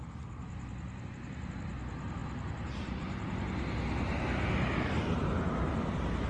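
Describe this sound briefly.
A motor vehicle passing nearby.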